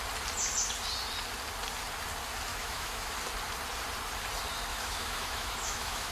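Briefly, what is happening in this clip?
Steady rain falling in an even hiss over a low rumble.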